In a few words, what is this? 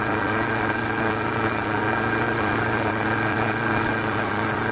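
small gasoline engine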